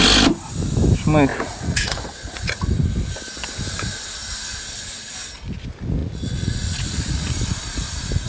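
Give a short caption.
Cordless drill-driver screwing down the clips that hold an aluminium facade panel.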